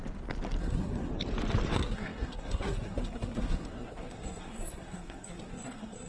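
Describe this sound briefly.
Mountain bike riding down a dirt trail: tyres on rough ground and the bike clattering over bumps, with wind rumbling on the microphone.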